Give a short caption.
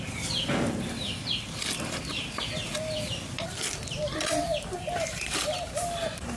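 A plucked chicken being cut apart on an upright boti blade.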